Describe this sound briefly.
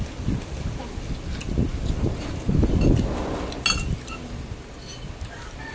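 Children eating by hand close to the microphone: irregular rustles, low thumps and a few clicks from hands, food and a spoon on plates.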